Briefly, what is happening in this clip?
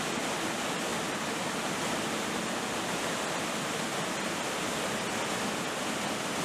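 Small waterfall cascading over rock ledges into a stream: a steady, unbroken rush of falling water.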